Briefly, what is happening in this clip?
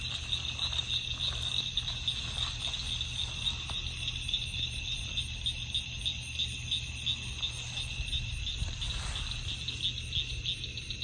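Steady chorus of night insects: a high-pitched chirring that pulses rapidly and never stops, over a low steady hum.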